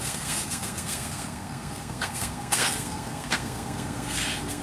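Indoor background noise with a faint steady hum and scattered clicks and knocks, the loudest about two and a half seconds in and again just before the end.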